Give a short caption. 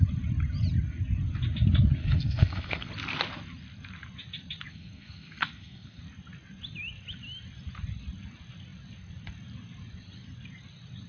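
Swamp ambience: birds chirping over a steady high-pitched drone.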